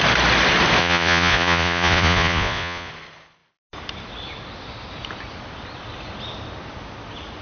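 Running water with small splashes, fading out about three seconds in. After a brief silence, a quiet outdoor background follows with a few faint high chirps.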